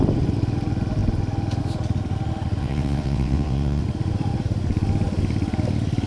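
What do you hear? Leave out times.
Small motorcycle engine running under way on a rough gravel road, with the clatter of the ride.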